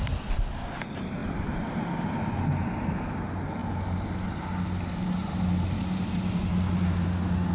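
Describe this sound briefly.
Steady low mechanical hum of a running motor.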